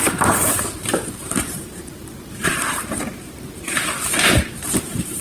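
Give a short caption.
Pages of a picture book being handled and turned: soft paper rustles and light taps.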